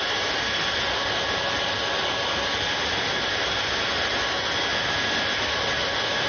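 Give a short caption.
Handheld hair dryer running continuously, a steady rush of blown air with a faint high whine from its motor.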